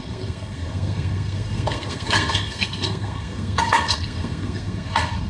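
Plates being knocked and clacked together in a plate-swatting game: a few sharp taps, the loudest about two, three and a half and five seconds in.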